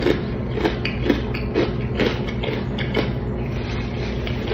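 A person chewing a mouthful of fried chicken with the mouth closed: soft, regular chews about twice a second.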